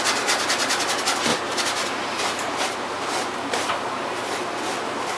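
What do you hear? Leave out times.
Paintbrush scrubbing paint onto the painting's surface: quick, scratchy back-and-forth strokes that come in bursts.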